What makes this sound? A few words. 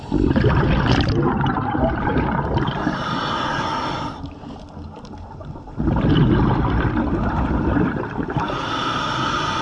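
scuba regulator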